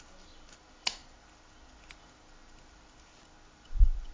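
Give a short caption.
Small watch parts being handled.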